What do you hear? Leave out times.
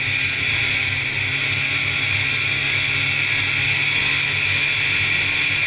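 1986 Polaris Indy Trail 488 fan-cooled two-stroke snowmobile running steadily at trail speed, engine and track droning with a steady high-pitched whine over it.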